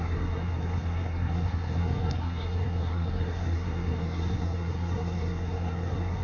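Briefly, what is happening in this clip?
An engine running steadily with a deep low hum.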